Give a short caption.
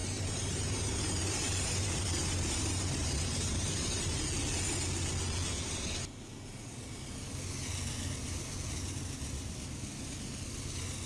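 Diesel freight locomotives passing close by.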